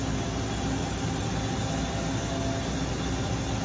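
Matsuura H.Plus-500 horizontal machining center running, a steady mechanical hum with a faint steady whine, as its B-axis rotary table turns the tombstone fixture on the pallet.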